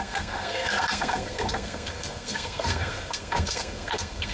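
Hands working plastic cable connectors and clips on a 3D printer's wiring: irregular light clicks and taps, with a sharper click near the end.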